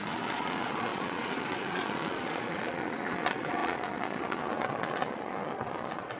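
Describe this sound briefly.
A 00 gauge Bachmann Class 47 model diesel locomotive running along the track through pointwork.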